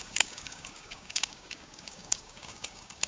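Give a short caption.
Sugar glider chewing a cicada: faint, irregular little crunches and clicks as its teeth work through the insect's hard shell.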